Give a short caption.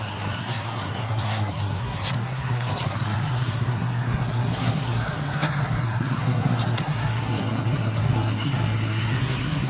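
Steady low mechanical hum, like an engine or machinery running, with a few light taps scattered through it.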